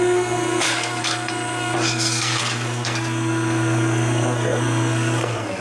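Hydraulic ironworker running with a steady hum, with a few sharp metallic clanks as the punch station strokes through a steel sheet. The sheet lifts with the punch because the stripper is set too high.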